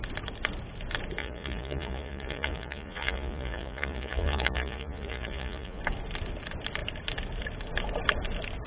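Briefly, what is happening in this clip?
Underwater ambience picked up by a submerged camera: a steady scatter of small irregular clicks and crackles over a low water rumble.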